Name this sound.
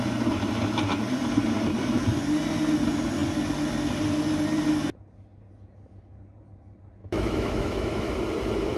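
blender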